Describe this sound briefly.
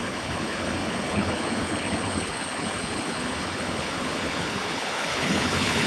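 Passenger coaches of an express train running past at speed: a steady, loud rush and rumble of wheels on rail, with faint thin high whines from the wheels.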